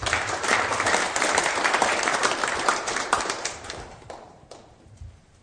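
Audience applauding: a dense clapping that starts at once, holds for about four seconds, then dies away to a few scattered claps.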